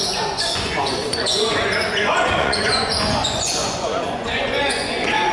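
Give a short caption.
A basketball bouncing and being dribbled on a hardwood gym floor during play, with players calling out to each other. All of it echoes in a large gymnasium.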